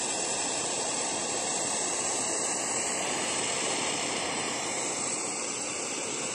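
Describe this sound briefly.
Spit-Fire A-100 alcohol blow torch burning, its flame jetting from the nozzle with a steady rushing hiss whose tone slowly wavers.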